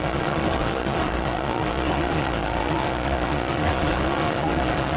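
A steady low motor hum under a constant wash of outdoor noise, with no distinct bangs or clear speech.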